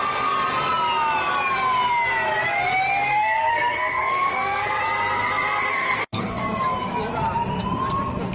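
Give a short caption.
Police motorcycle sirens wailing, two or more overlapping wails sliding slowly up and down in pitch.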